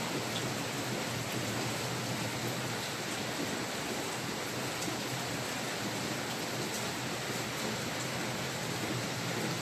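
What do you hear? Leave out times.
Heavy rain falling steadily, a dense even hiss.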